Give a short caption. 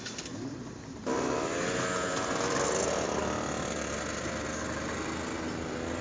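Motorcycle engine running close by.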